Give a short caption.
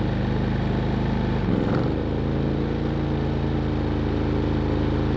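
Harbor Freight Predator 3500 inverter generator's 212cc single-cylinder engine running steadily.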